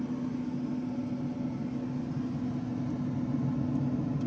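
Traeger pellet grill's fan motor running, a steady electric hum.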